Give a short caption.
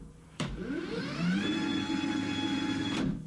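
Electric sit-stand desk's lift motor whirring in two short runs that each rise in pitch and fall away.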